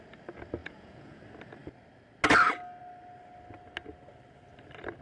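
A single loud, sharp camera shutter click about two and a half seconds in, among light handling clicks.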